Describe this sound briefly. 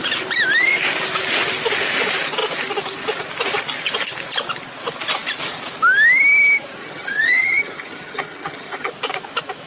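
Infant macaque giving a few short rising squeaks, spread through, while dry leaves crackle under it as it moves.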